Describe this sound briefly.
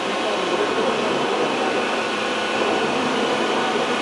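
Large Hyupshin Drill Master gantry drilling machine running, a loud steady even machine noise with no breaks.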